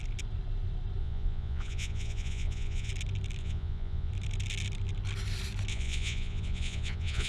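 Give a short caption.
Jeep Wrangler on the move: a steady low rumble of engine, tyres and wind, broken by intermittent bursts of scraping, hissing noise.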